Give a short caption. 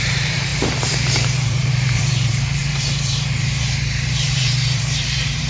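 Aerosol can of Simple Green foaming cleaner spraying in repeated hissing bursts, over a steady low hum.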